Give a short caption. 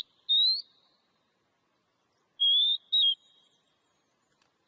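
Female Oriental magpie-robin calling.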